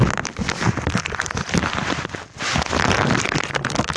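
Shallow water splashing and sloshing as people wade through it, a dense crackly spattering in two long spells with a brief lull about two and a half seconds in.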